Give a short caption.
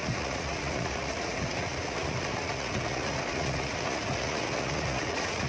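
Heavy rain beating steadily on a car's roof and windshield, heard from inside the cabin over the low rumble of the car's engine.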